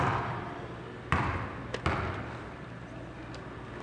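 A basketball bouncing on a gym floor: three sharp bounces within the first two seconds or so, each with a short echo.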